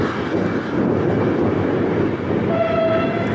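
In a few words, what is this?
train horn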